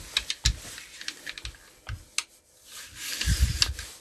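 Light clicks, taps and handling rubs as a field-stripped Draco AK-47 pistol is picked up and handled on a rubber gun-cleaning mat, with a sharper knock near the end.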